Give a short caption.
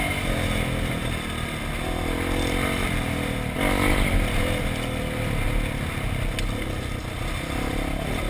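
Dirt bike engine running and revving under the rider, with rocks and gravel clattering beneath the tyres.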